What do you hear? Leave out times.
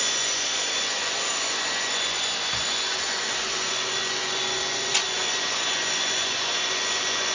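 Cordless stick vacuum running on carpet with a steady motor whine, broken several times by short bursts of sharp rattling clicks as hard debris is drawn into the floor head.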